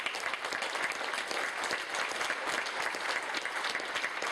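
Congregation applauding: many hands clapping in a dense, even patter.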